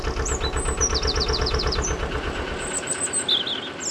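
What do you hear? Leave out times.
Narrowboat's engine running under way with a steady, even low beat.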